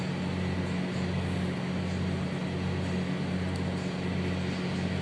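Steady low machine hum, like a running appliance motor, with a slow, even throb a little faster than once a second.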